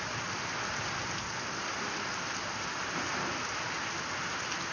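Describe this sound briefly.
Heavy rain falling steadily on grass, a dense even hiss.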